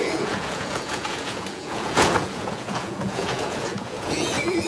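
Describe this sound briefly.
A pen of black piglets grunting and calling as they shuffle about.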